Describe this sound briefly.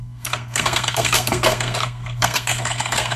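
Computer keyboard typing.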